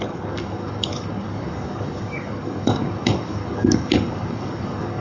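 Stylus tapping and writing on a tablet screen: a few faint ticks, then four sharper clicks in the second half, in two close pairs.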